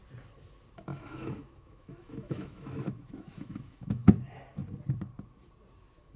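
Plastic lid being pressed onto a plastic bowl: plastic rubbing and scraping in several short bouts, with one sharp click about halfway through.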